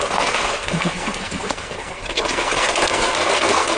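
Water splashing and slapping as a dense crowd of koi thrash and jostle at the surface for food, with many small sharp splashes overlapping.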